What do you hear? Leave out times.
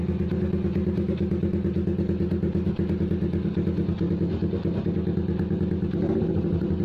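Yamaha Jupiter MX II's single-cylinder four-stroke engine idling steadily through an aftermarket full-stainless racing exhaust, giving a fast, even deep exhaust pulse.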